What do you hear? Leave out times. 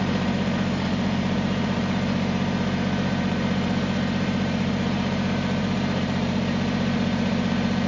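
Kubota BX23S tractor's three-cylinder diesel engine running steadily.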